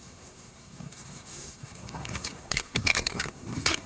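Coloured pencil rubbing softly on drawing paper, then from about two seconds in a quick run of sharp clicks and rattles: pencils being picked through on the easel's ledge to change colour.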